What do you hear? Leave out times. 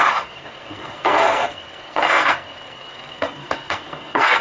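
Sliced bell pepper strips being scraped off a plastic cutting board into a glass bowl: four short scraping strokes, with a few light clicks between the last two.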